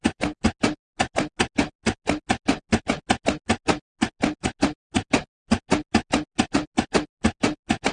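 Keys of a simulated Enigma I cipher machine clacking in a quick, steady run of typing, about four to five key presses a second, as a message is encrypted letter by letter.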